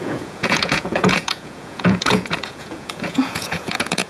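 Light handling clicks and rattles of a hex key and the RC car's plastic chassis parts, in short clusters, with a quick run of sharp ticks near the end.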